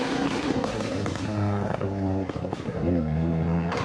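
Lancia Delta Integrale rally car's turbocharged four-cylinder engine at full throttle on a hill climb, its pitch holding and then stepping with several gear changes. The sound changes abruptly near the end.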